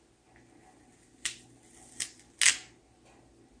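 Masking tape being peeled off watercolour paper in three short crackling pulls, the last one the loudest.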